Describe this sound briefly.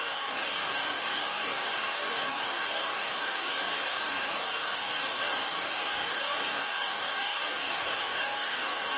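Revent 724 G double rack gas oven running.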